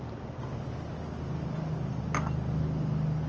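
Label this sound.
small engine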